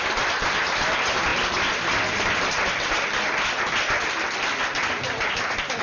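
Audience applauding: many hands clapping together in a steady, sustained round of applause, easing off slightly near the end.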